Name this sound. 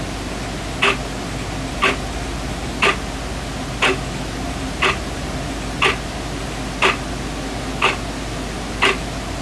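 wall clock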